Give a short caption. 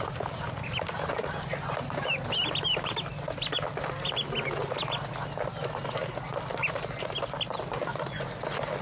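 A brood of ducklings peeping in short high calls, in clusters throughout, while they feed. Their bills click and tap against a feeder of crumble feed.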